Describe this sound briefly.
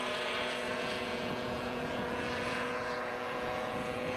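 Turbine-powered large-scale model Eurocopter EC-145 helicopter (Jakadowski Pro X turbine) flying overhead: a steady turbine whine with rotor noise, its pitch bending as it passes.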